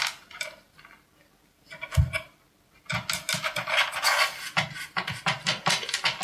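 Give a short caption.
Cat pawing and scrabbling inside a laser-cut wooden puzzle box.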